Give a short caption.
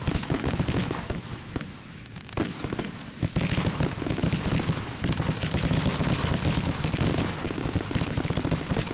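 Aerial firework shells bursting in rapid, overlapping succession.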